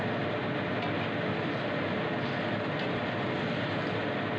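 Steady rushing noise of meat cooking in a wok over a gas burner while a wooden spatula stirs it, knocking sharply against the wok about a second in and again near the end.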